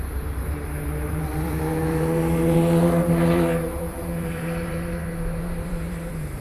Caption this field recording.
Roadside rest area, Traffic Sound, Sound waves, Train traveling through